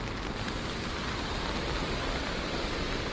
Taomi Ln., Puli Township, Taiwan - Thunderstorm
Walking in a small alley, Thunderstorm, The sound of water streams